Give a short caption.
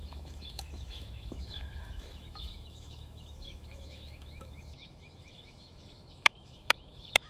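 A hammer driving a wooden stake into the soil.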